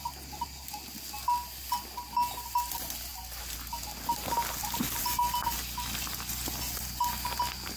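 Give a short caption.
Sheep bells clinking irregularly as a flock grazes in dry, ripe wheat, over a steady crackle and rustle of wheat stalks being pulled and chewed.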